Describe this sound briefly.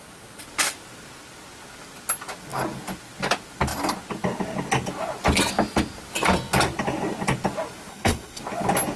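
Irregular metallic clicks, clinks and short rattles of loose brass 9mm cartridge cases, copper-plated bullets and reloading-press parts being handled.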